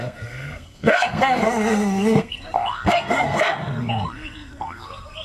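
A dog barking and growling at its own reflection in a mirror, a string of loud aggressive calls that dies down near the end.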